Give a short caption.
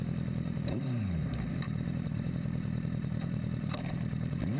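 Motorcycle engine idling steadily, close to a camera mounted on the bike.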